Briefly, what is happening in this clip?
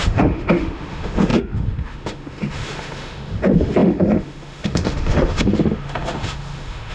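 Irregular knocks, clunks and rattles of hands-on work in the back of a van: parts and tools being handled and shifted, in uneven clusters with a low background rumble.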